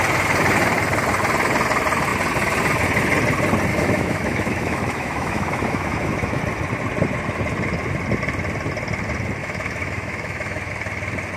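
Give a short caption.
Tractor's diesel engine running steadily as the tractor drives along a road, mixed with road noise.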